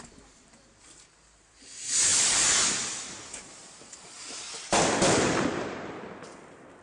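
A New Year's rocket carrying a La Bomba firecracker: faint scattered pops of distant firecrackers, then the rocket launches with a loud hiss about two seconds in, and about three seconds later the La Bomba goes off with a sudden loud bang that dies away over a second or two.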